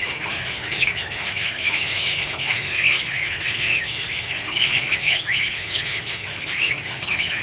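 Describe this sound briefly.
A flock of budgerigars chattering and squawking without a break.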